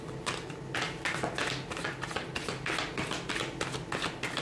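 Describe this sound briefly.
A deck of tarot cards being hand-shuffled.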